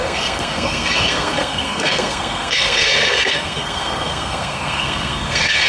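Electric RC touring cars running laps: high motor whine that rises and falls as they speed up and slow down, with a few light clicks and two louder raspy bursts, about three seconds in and near the end.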